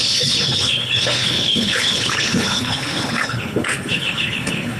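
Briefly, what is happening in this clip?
Small birds chirping again and again in short high calls.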